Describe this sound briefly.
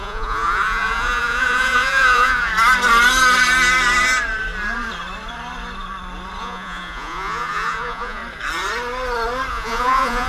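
Small two-stroke engines of gas-powered 1/5-scale RC cars revving up and down as they race around a dirt track.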